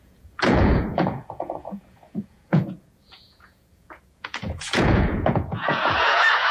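A series of heavy thuds and knocks, three of them loud, with lighter knocks between them, like furniture or a door being bumped and set down. Near the end a steady rushing noise comes in.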